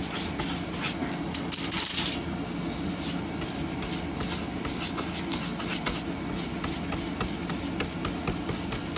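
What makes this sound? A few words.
paint brush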